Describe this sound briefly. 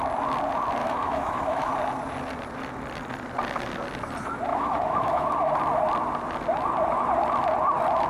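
Emergency vehicle siren wailing in a fast up-and-down yelp.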